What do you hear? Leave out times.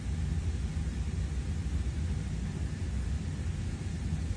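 Steady cabin noise inside a Boeing 747 airliner in flight: an even low rumble from the engines and airflow with a hiss over it, unchanging throughout.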